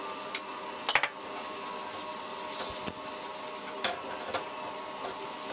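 Chopped peppers and onion sizzling in a non-stick frying pan while a silicone spatula stirs them, knocking against the pan a few times, loudest about half a second in. A faint steady hum runs underneath.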